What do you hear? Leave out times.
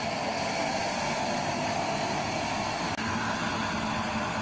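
JetCat SPT5 turboshaft turbine of a radio-controlled scale helicopter running.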